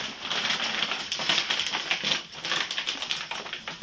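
Plastic bags crinkling and rustling as puppies tug and paw at them: a fast, irregular crackle.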